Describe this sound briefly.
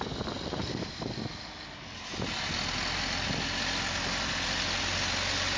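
JCB backhoe loader's diesel engine running hard as the front loader bucket digs into and lifts wet soil.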